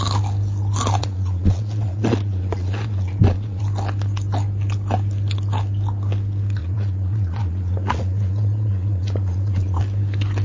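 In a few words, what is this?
chewing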